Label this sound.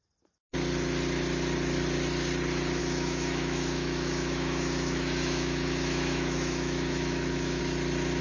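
pressure washer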